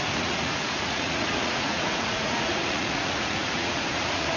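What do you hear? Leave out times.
Mall water fountain: a tall jet of water falling and splashing into its basin, making a steady, even rush of water.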